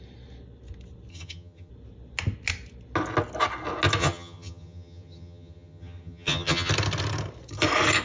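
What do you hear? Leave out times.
Plastic shell of a Honda keyless remote being pried apart with its metal key blade. Scattered small clicks.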